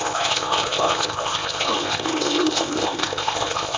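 Bathroom sink tap running, a steady stream of water splashing into the basin while hands are rinsed under it, with a short wavering tone about two seconds in.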